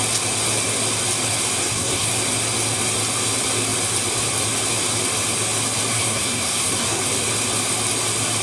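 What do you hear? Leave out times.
Automated submerged arc welding rig running: a steady, unchanging hum and hiss from the sub-arc welder and the flux-recovery vacuum drawing granular flux back up its hose as the weld bead is laid.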